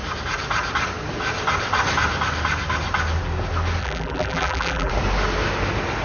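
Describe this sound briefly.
A fine paintbrush scratching and rubbing on paper in steady strokes.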